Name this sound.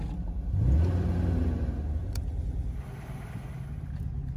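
car engine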